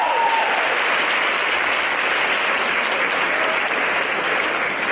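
Audience applauding steadily after a speech.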